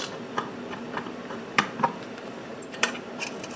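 Scattered light clicks and taps of a thin metal rod and a glue bottle against an aluminium chassis and rocker switch while glue is spread around the switch, the loudest a little under one and a half seconds in.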